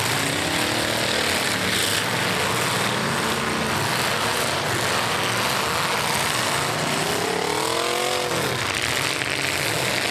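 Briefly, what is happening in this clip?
Several demolition derby cars' V8 engines running and revving together, loud and continuous, with engine pitch climbing and falling again and again.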